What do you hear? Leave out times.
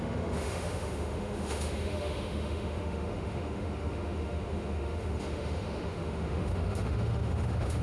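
Inside a Scania Enviro400 MMC double-decker bus under way: a steady low drone of the engine and road noise, with occasional light clicks and rattles.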